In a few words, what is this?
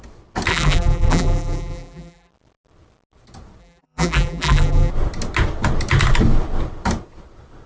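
keyboard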